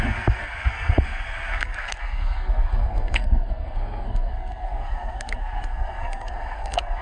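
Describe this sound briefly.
Creek water running steadily, with a low rumble on the microphone.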